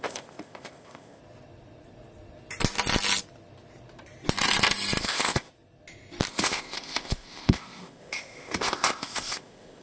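MIG welder arc crackling on box-section steel, laying four short welds a second or so each, with pauses between them.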